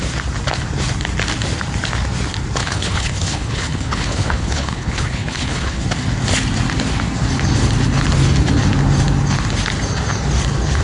Sound effects > Human sounds and actions
Walking outside 01
I took a walk in an empty park along a thin trail.
crunch, feet, foley, foot, footstep, foot-steps, footsteps, gravel, outside, step, steps, walk, walking